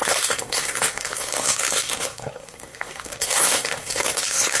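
Clear plastic wrap being torn and peeled off a perfume box, crinkling and crackling, with a quieter pause about halfway through.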